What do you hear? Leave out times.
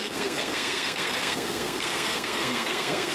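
A waterfall's steady rush of falling water, with a brighter hiss laid over it that switches abruptly on and off several times.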